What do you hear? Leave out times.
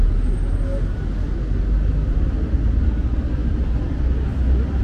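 City street traffic on a wet night.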